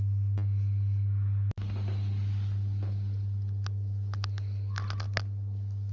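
Steady low electrical hum with a few overtones above it. It drops out briefly about one and a half seconds in, and a few light clicks come about three and a half to five and a half seconds in.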